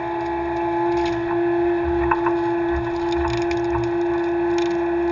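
Kubota KX080 excavator's diesel engine and hydraulics running steadily under work, a strong steady whine over a low rumble that swells and eases, with a few light knocks as the bucket and thumb work brush and stumps.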